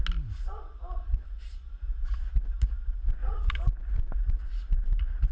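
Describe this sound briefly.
Rattan practice sticks clacking together in sharp, irregular strikes during a two-man stick-fighting drill.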